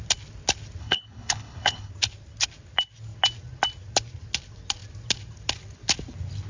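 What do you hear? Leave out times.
Stone pestle pounding fresh red chilies in a stone mortar.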